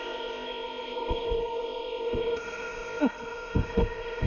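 Airbank D6 Pro rechargeable electric SUP pump running with a steady, even-pitched hum as it inflates an inflatable paddleboard to a 15 psi setting. The hum drops in level about two and a half seconds in, with a few light knocks near the end.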